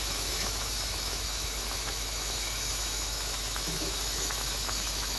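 Cut spinach cooking down in a hot kadai of fish curry, giving a steady, even sizzling hiss with a few faint pops.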